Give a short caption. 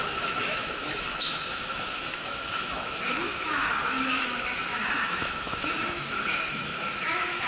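Indistinct voices echoing through a train station corridor, over a steady high hum.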